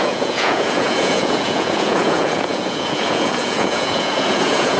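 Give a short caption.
KiwiRail freight train's wagons rolling past close by: a steady, loud rumble of steel wheels on the rails with clattering over the rail joints.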